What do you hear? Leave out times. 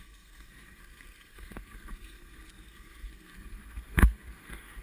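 Mountain bike rolling along a dirt singletrack covered in dry leaves: a steady low rumble with sharp knocks and rattles as the bike hits bumps.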